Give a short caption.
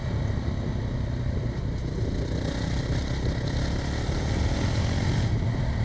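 Honda CRF450RL dirt bike's single-cylinder four-stroke engine running under way.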